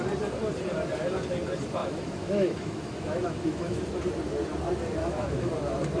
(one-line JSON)
{"title": "U de M, Medellín, Antioquia, Colombia - Viaje en metroplus desde estación Udem hasta belén", "date": "2021-11-08 14:07:00", "description": "Sonido ambiente en el metro plus entre las estaciones Udem y Belén.\nCoordenadas: 6°13'50.9\"N+75°36'33.9\"W\nSonido tónico: voces hablando, sonido de motor.\nSeñales sonoras: puertas hidráulicas abriendo, señal de abrir puertas, avisos por altavoces.\nGrabado a la altura de 1.60 metros\nTiempo de audio: 3 minutos con 40 segundos.\nGrabado por Stiven López, Isabel Mendoza, Juan José González y Manuela Gallego con micrófono de celular estéreo.", "latitude": "6.23", "longitude": "-75.61", "altitude": "1561", "timezone": "America/Bogota"}